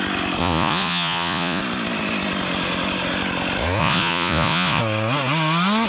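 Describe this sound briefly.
Two-stroke chainsaw running and cutting into a small tree trunk.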